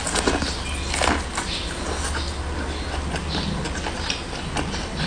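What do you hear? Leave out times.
Close-up chewing and biting of boiled white and purple corn on the cob, with many small crisp clicks of kernels scattered through.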